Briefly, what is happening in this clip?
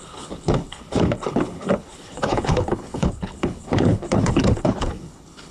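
Plastic body panel of a Honda Rancher ATV being worked loose by hand.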